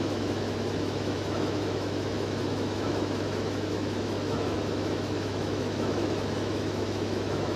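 Steady background hum and whir with an even low drone, unchanging throughout; no distinct tool sounds stand out.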